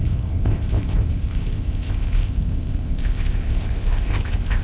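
Fishing boat's engine rumbling steadily underneath, with water splashing and dribbling in short spurts as fish and water are tipped from a basket into a mesh net bag.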